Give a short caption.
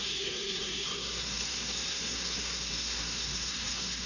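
5-axis CNC machining center running.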